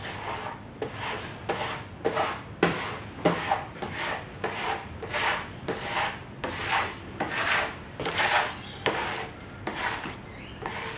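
Hand-held applicator pad rubbed back and forth over a poured pool of wet polyurethane on a wooden tabletop, spreading the last coat of finish: a quick, even run of swishing strokes, about two a second.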